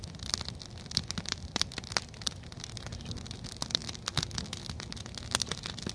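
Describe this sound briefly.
Wood fire crackling, with a dense, irregular run of small pops and snaps over a faint hiss.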